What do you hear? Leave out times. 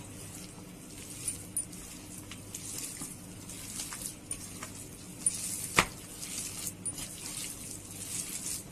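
Hands squeezing and kneading a wet mash of drumstick pulp and ground urad dal in a steel plate: soft, irregular squelching and rustling, with a few light clicks.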